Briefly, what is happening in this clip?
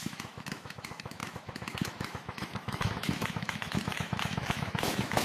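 Gunfire from rifles: many shots throughout, some in quick strings, with men shouting at times.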